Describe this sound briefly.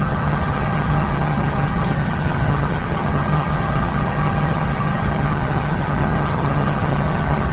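Hummer H2's electric air-suspension compressor running with a steady hum, inflating the rear air springs to raise the truck.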